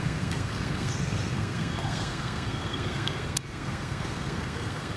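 Steady low rumble of outdoor background noise, with a faint thin high tone and a few faint high chirps, and one sharp click about three and a half seconds in.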